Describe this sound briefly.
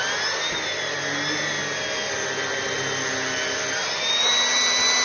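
Dyson DC05 vacuum cleaner running with a Mini Turbo Head fitted, its air-driven brush bar spinning fast.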